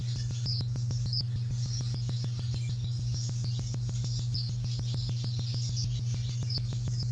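Nest-camera audio: a steady low electrical hum with fast, evenly spaced clicking, and short high chirps scattered over it.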